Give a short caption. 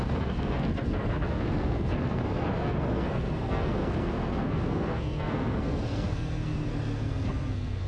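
Kawasaki 400 naked bike's parallel-twin engine running at a steady highway cruise, with a low engine hum under heavy wind noise on the microphone.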